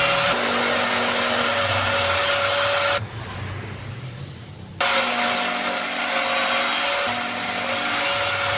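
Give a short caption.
Bosch table saw running and ripping wooden boards, in several cuts.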